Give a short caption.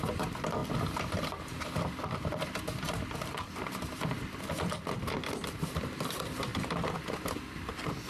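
Irregular plastic clicks, taps and knocks as the tester's circuit board and black plastic case halves are handled and pushed back together during reassembly.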